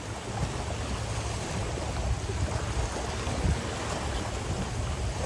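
Flowing river water with wind buffeting the microphone, a steady rush over a low rumble.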